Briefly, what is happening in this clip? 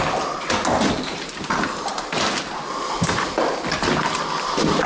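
Footsteps on a hard floor in an empty building, irregular knocks and scuffs.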